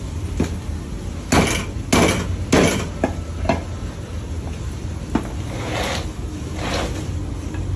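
Kitchenware knocking on a wooden table: three sharp knocks in quick succession about one and a half seconds in, then a few lighter taps and two short rustles.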